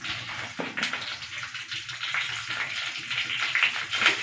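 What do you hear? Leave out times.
Bay leaves and chillies sizzling and crackling in hot mustard oil in a wok over a gas flame.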